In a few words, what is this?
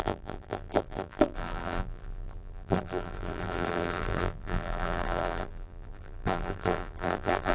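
saw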